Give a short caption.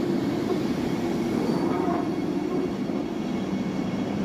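Vande Bharat Express electric multiple-unit train rolling slowly past, its wheels and bogies making a steady rumble and hum on the rails.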